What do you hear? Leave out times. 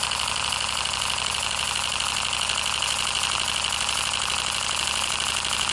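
Twin-cylinder steam engine running at a steady speed.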